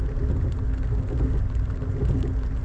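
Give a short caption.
Inside an Amtrak passenger train running at speed.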